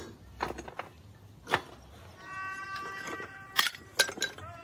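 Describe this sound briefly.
Chunks of cast iron scrap clanking against metal as they are handled and dropped.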